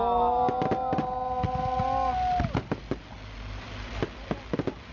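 A fireworks display going off with sharp bangs and crackling. For the first two and a half seconds several whistling tones rise and then hold steady before cutting out.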